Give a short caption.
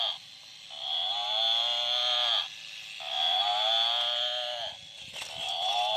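Battery-operated toy rhinoceros playing a recorded animal call over and over through its small, tinny speaker.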